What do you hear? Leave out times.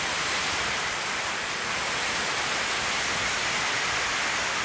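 A long string of red firecrackers burning through in a dense, continuous crackle of rapid bangs.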